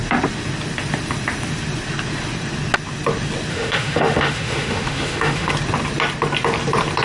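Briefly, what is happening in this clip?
Metal spoon clinking and scraping against a glass bowl in quick runs while stirring a thick gochujang sauce, over a steady low hum.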